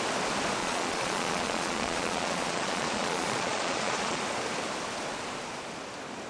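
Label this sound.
stream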